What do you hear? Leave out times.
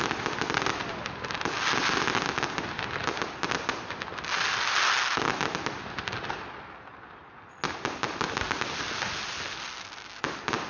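Fireworks display going off.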